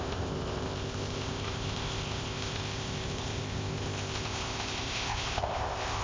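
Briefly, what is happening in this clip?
Light single-engine airplane's engine and propeller droning, with wind rushing over the microphone on the approach to land.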